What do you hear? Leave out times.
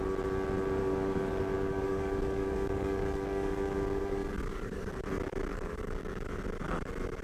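Motorcycle engine running under steady acceleration at highway speed.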